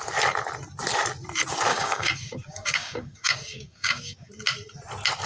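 Hand mixing boiled chickpeas and chopped vegetables in a steel bowl: a wet rustling, crunching shuffle of the chana. From about two seconds in there is a sharp click close to twice a second with each stroke of the hand.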